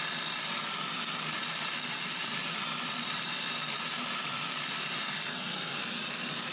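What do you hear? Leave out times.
Handheld gas soldering torch burning with a steady hiss as its flame heats sterling silver beads for soldering.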